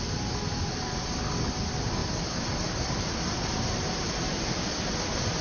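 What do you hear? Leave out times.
Wind buffeting the camera's microphone: a steady, flickering low rumble.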